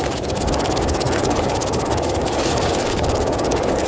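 Designed sci-fi ambience: a rapid, dense crackle of electrical static over a steady low rushing noise.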